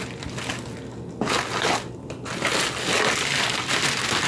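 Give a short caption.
Plastic mailer bag and paper packing crinkling and rustling as the package is handled and lifted out of a cardboard box.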